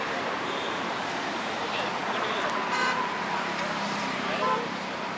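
Steady roadway traffic noise, with a vehicle horn sounding briefly about halfway through.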